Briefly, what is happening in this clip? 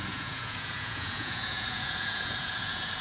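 Model train running along the layout track: a steady hiss of wheels and motor with a thin high whine.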